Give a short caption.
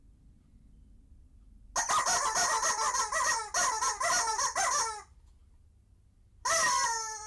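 Rubber chicken squeaky dog toy being squeezed.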